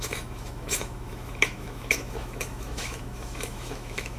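Close-miked chewing of a mouthful of grilled pork rib meat, with irregular short wet clicks and smacks.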